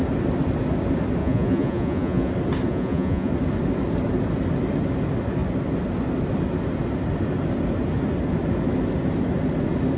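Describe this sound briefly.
Steady cabin noise inside a Boeing 737-700 in cruise flight: the even low rush of its CFM56-7B turbofan engines and the airflow over the fuselage, with a faint steady hum under it.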